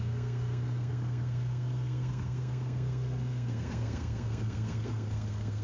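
Motorboat engine running hard at speed while towing a tube, a loud steady low drone that drops slightly in pitch about three and a half seconds in.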